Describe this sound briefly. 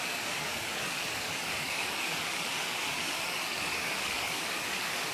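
Waterfall and the stream below it pouring over rock ledges into a pool: a steady rush of falling and running water.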